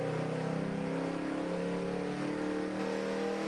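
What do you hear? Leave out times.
Ford 347 cubic-inch stroker small-block V8, built on a 302 block, running a wide-open-throttle dynamometer pull with revs climbing toward about 5,800 rpm.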